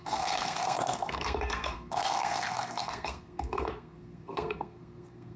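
Ice cubes clattering against hard plastic as handfuls are pushed into the ice chamber of a Soft Shell ice cream ball. There are three longer bursts, then two short rattles about three and a half and four and a half seconds in, then it goes quiet.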